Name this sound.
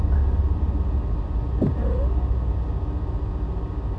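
rumble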